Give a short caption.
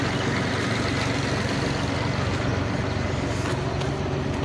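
A steady engine hum, as of a vehicle idling, slowly fading.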